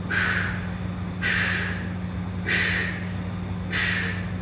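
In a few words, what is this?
breathing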